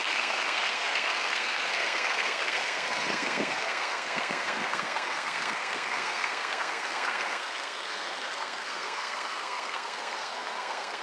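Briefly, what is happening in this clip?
Small rocky mountain creek running steadily, a constant rush of water over stones.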